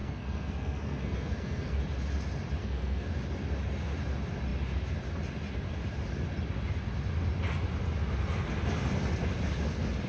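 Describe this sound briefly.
Open hopper cars of a CSX freight train rolling past close by.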